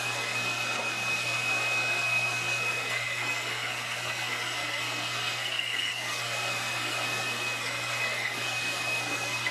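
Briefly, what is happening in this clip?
Bandsaw running and cutting through a quilted maple neck blank: a steady motor hum with a thin high whine over the rasp of the blade. It comes in suddenly and holds steady.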